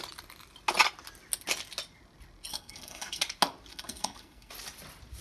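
Footsteps crunching on broken glass and rubble, slow uneven steps with sharp crunches and clinks of debris underfoot.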